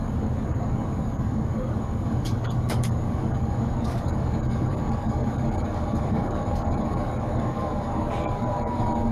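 Tatra T3P tram running along the track, a steady rumble with a quick cluster of sharp clicks about three seconds in. A faint whine falls slightly in pitch near the end.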